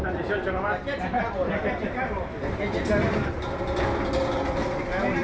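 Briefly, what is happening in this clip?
Indistinct chatter of several overlapping voices, with no one voice standing out, over a steady low rumble.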